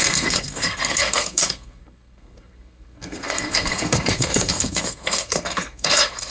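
Rapid, dry scratching and crackling of a fresh, unpeeled ginger root being split into pieces by hand. It comes in two stretches, with a silent gap of about a second and a half in the middle.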